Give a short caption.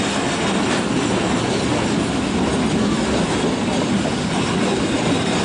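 Long container freight train rolling past at close range, a steady rumble of wheels on the rails with clatter over the rail joints.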